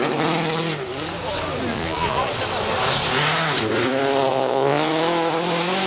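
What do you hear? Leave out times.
World Rally cars, a Citroën C4 WRC among them, driven flat out on gravel. Their engines rev hard, the pitch climbing and dropping with each gear change as the cars pass.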